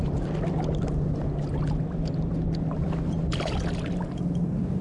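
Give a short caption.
A boat's motor hums steadily.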